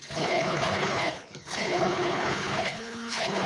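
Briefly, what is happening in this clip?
Braun immersion blender motor running in short bursts with brief pauses, its blade crushing ice with lemon juice in a glass.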